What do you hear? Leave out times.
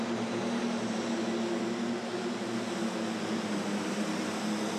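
Turbocharged diesel pulling tractors running under full load.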